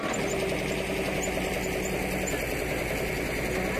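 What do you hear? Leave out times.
Caterpillar E140 hydraulic excavator's diesel engine running steadily as the machine digs.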